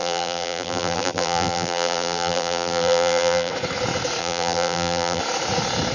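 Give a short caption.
CZEM Drill One electric dirt bike's motor whining while riding, with irregular low rumbling underneath.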